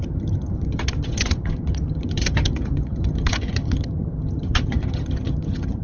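A young Eurasian red squirrel gnawing a pine cone, its teeth cracking and tearing off the scales in irregular sharp crunches.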